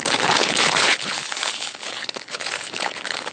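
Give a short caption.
Clear plastic packaging bags crinkling and crackling as toy kunai are worked out of them by hand.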